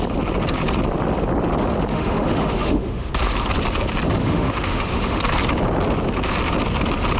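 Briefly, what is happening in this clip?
Downhill mountain bike riding fast over a rough trail: tyres on dirt and rock, and the chain and frame rattling with frequent knocks. Wind buffets the microphone throughout.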